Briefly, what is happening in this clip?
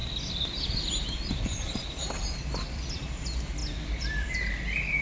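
Birds chirping in short scattered calls over a steady low outdoor background rumble.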